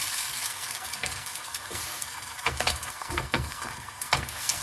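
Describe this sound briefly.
Beaten eggs sizzling in butter in a nonstick frying pan, with a wooden spatula scraping and dragging the setting edges toward the centre in repeated short strokes.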